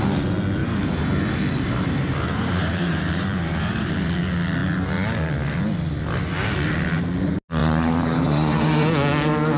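Motocross bikes' engines running and revving around the track, the pitch rising and falling as the riders work the throttle. The sound drops out for an instant about seven and a half seconds in, then returns with a stronger, more clearly pitched engine note.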